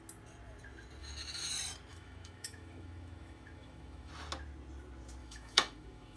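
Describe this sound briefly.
A metal knife scraping across a ceramic plate and the crumbly biscuit base of a cheesecake, with two sharp clinks of cutlery on the plate.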